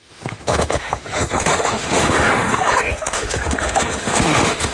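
Water splashing and sloshing in an ice-fishing hole as a walleye is hauled up through it by hand, with irregular knocks and scrapes against the slushy rim. It starts under a second in, after a moment of quiet.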